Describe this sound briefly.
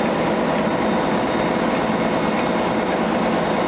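Main-line diesel-electric locomotive standing with its engine running.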